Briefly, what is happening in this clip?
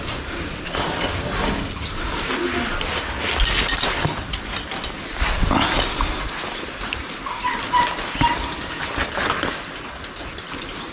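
Hands working a fibre-optic drop cable with a hand tool: scattered rustling and knocks.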